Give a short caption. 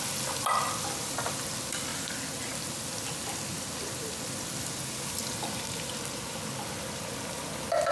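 Onion, garlic and ginger sizzling steadily in olive oil in a Dutch oven. Now and then a sharp knock or clack sounds as chopped tomatoes are tipped in from a can and stirred with a wooden spoon.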